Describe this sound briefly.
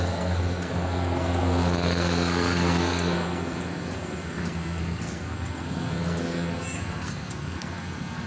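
A vehicle engine running steadily.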